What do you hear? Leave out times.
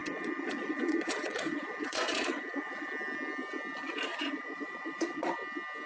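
Irregular plastic clicks and knocks from hands handling a Seiko TP-50 time clock and its cover, over a steady faint high whine.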